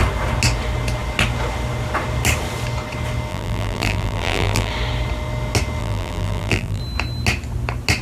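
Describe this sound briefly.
Sharp clicks and ticks of fingernails picking at and peeling the label off a drink can.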